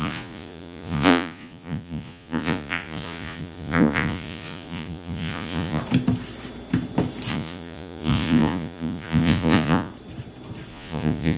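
Hands massaging pepper into raw lamb pieces in a bowl: irregular knocks and clatter against the bowl, several a second, over a steady low hum.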